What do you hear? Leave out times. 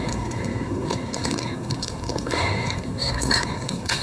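Small chocolate milk carton being torn lightly along its marked tear line: soft crinkling and tearing.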